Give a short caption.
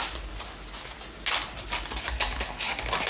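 Knife blade cutting open a small paper packet, with the paper crinkling and scraping.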